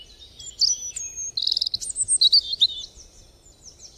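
Songbird singing: a quick run of varied chirps and whistled notes with a rapid trill near the middle, dying away in the last second.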